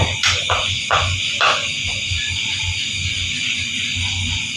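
Steady high chirring of crickets. In the first two seconds it is cut by five short squeaks that fall in pitch.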